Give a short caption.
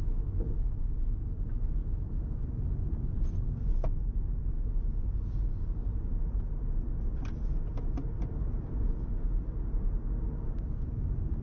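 Car driving on city streets: a steady low rumble of road and engine noise, with scattered light clicks and rattles.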